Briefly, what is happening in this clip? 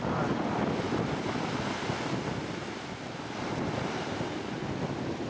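Wind buffeting the microphone over surf washing on the beach, rising and falling in loudness.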